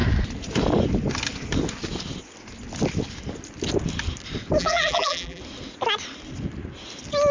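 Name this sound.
horse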